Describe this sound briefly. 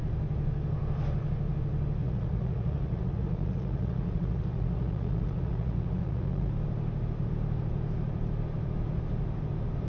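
Truck engine running steadily while driving, a low even drone that holds the same pitch throughout with no change in revs.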